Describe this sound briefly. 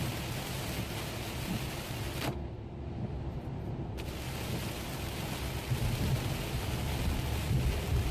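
Heavy rain pelting a car's windshield with tyre and engine drone from inside the moving car.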